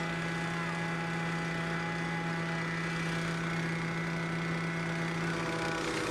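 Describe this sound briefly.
Heavy wrecker's engine running steadily as it lifts an overturned tanker truck upright.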